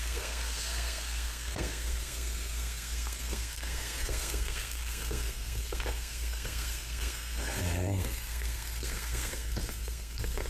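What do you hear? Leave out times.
Brussels sprouts and red pepper sizzling in a hot wok as they are stirred with a silicone spatula, with scattered light knocks of the spatula against the pan.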